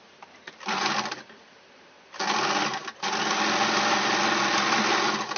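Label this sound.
sewing machine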